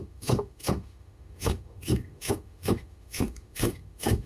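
Cleaver slicing green onions on a round wooden chopping block: steady knife strikes on the wood, about two a second.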